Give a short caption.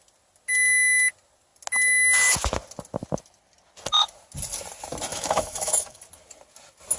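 Keys jangling and rattling at the ignition of a 2007 Toyota Tacoma.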